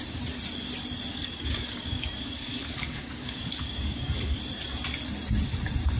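Fingers mixing rice with chicken curry on a steel plate: quiet wet squishing with a few faint taps, louder near the end.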